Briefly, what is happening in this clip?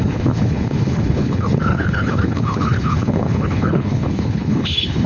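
Wind rushing over the microphone and the steady running noise of a motorcycle riding along at speed.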